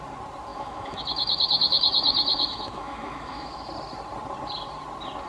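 Male cirl bunting singing: one rapid, dry trill of about a dozen identical notes on one high pitch, lasting about a second and a half. A fainter trill follows, then two short high notes near the end.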